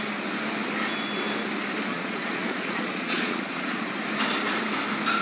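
Assault Bike air bike's fan whirring steadily as the rider pedals and works the handles hard, with a brief click about three seconds in.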